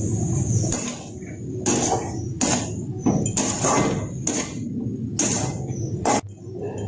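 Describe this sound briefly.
A metal spatula scraping and knocking against a metal kadai (wok) while stirring a mushroom and onion filling.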